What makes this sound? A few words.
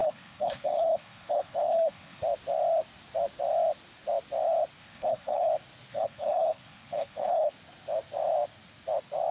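dove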